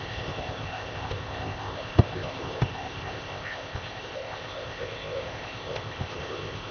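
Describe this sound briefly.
A football being kicked around on grass.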